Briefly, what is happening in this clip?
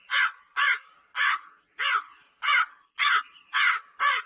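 A crow cawing.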